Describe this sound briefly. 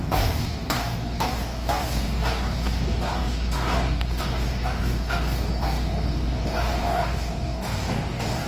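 Commercial kitchen sound: a steady low hum of ventilation with a faint steady tone.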